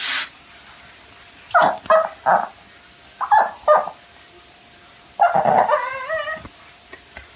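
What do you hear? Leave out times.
Small puppy barking in short, sharp yips in clusters of two or three.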